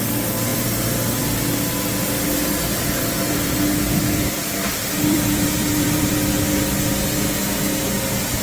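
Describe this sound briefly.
Fiori D100 water truck's diesel engine running steadily as it drives slowly across the yard, with the hiss of its water spray over the engine.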